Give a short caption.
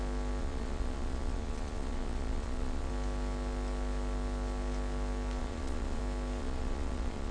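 Steady electrical mains hum with many harmonics, over a light hiss, from the recording chain.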